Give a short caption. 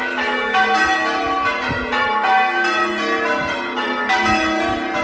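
Church tower bells ringing a continuous peal in change ringing, the bells struck one after another in a steady, even sequence.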